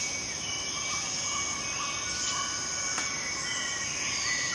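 Woodland ambience: a steady high-pitched insect-like drone with short bird whistles and chirps scattered through, and a falling call near the end.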